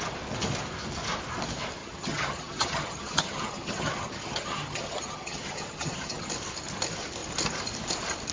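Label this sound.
horse hooves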